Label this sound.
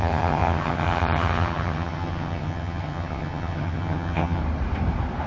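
heavy vehicles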